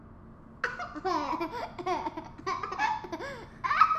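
A toddler laughing and vocalizing in high-pitched rising-and-falling bursts, starting about a second in.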